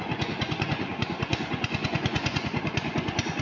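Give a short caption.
Single-cylinder diesel engine of a two-wheel power tiller running steadily under load, driving its cage wheels through the mud of a flooded paddy field, with a rapid, even beat of firing strokes.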